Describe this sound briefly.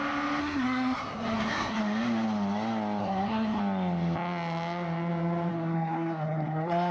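Hatchback slalom race car engines at high revs. The pitch climbs and drops again and again as the cars accelerate, lift off and brake through the cone chicanes.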